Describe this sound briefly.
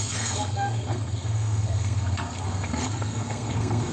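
Vegetable curry bubbling and sizzling in an iron kadai while a spatula stirs it, scraping and clicking against the pan a few times, with a low steady hum underneath.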